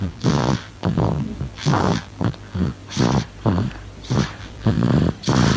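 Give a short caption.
A sleeping baby snoring.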